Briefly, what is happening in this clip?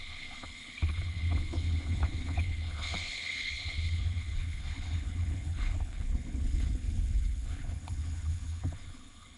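Miniature live-steam locomotive standing in steam, hissing steadily.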